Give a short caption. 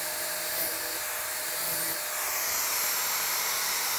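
Angle grinder with a thin cut-off disc running at full speed and cutting vinyl siding: a steady high whine over gritty cutting noise. The tone shifts a couple of times as the disc bites in and eases off.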